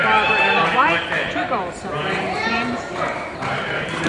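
Indistinct voices of people talking and calling close to the microphone, over the hoofbeats of polo ponies moving on the arena dirt.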